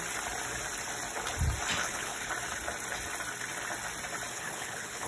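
Breaded tilapia fillets shallow-frying in hot oil in a pan: a steady sizzle and bubbling, with a brief knock about one and a half seconds in.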